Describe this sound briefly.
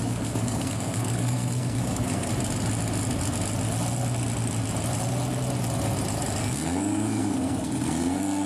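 A drag-racing car's engine idling steadily.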